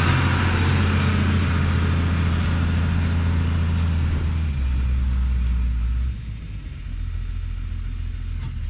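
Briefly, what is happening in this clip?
Tractor engine running steadily while pulling a bed plough.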